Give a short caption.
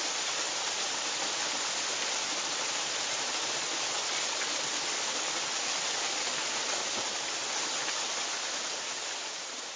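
Small waterfall pouring over a rock face into a pool.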